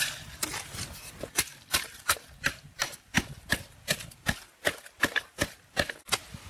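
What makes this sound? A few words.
knife chopping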